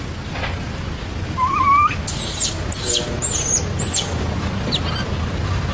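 Infant long-tailed macaque giving distress calls while another monkey pulls at it: a rising, wavering whimper about one and a half seconds in, then a quick run of short, very high, falling squeals, and a few fainter ones after.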